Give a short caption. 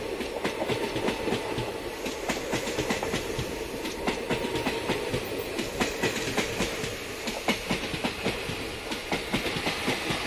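Nagercoil–KSR Bengaluru Express passenger coaches passing at speed through a station without stopping. Their wheels clatter quickly and continuously over the rail joints above a steady rumble.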